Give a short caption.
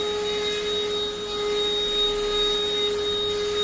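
Kadonio cordless handheld vacuum cleaner switched on.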